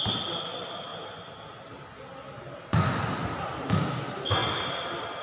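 Volleyball referee's whistle, one steady blast of about a second at the start, then the ball struck hard several times with echoing smacks in the hall. Another whistle blast comes about four seconds in.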